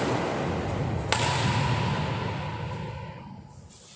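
Badminton racket hits on a shuttlecock: one sharp hit just after the start and a sharper crack a little over a second in, each echoing on and dying away in the hall.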